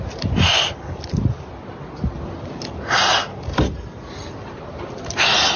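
Two kittens hissing in defence: three short, sharp hisses about two and a half seconds apart, with a few soft low thumps between, the sound of frightened kittens warning off a threat.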